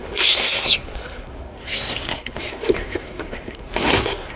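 Fish-measuring tape being pulled out of its reel case in three short pulls: a loud one about half a second in, another about two seconds in, and a third near the end.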